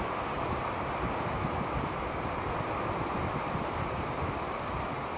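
Wind buffeting the microphone over the steady wash of waves breaking onto the beach.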